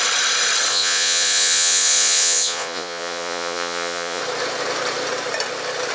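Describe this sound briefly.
Half-inch twist drill in a milling machine cutting into an aluminum casting, opening up a pilot hole. The machine hums steadily underneath, and a rough, high-pitched cutting noise comes in three stretches.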